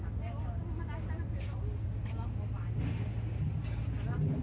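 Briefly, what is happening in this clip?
A steady low mechanical hum under faint voices of people talking in the background.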